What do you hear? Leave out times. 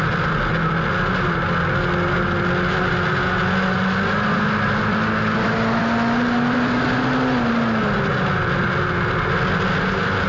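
Midget race car engine heard from the cockpit at racing speed on a dirt oval. The engine note climbs steadily.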